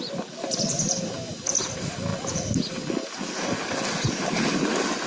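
Footsteps scuffing on sand and handling of a pop-up tent's fabric and poles, a run of short irregular knocks and rustles. Birds chirp here and there, and a faint wavering tone runs in the background.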